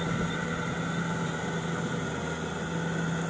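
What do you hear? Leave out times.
Kubota M6040SU tractor's diesel engine running steadily under load while driving a rotary tiller through wet paddy soil.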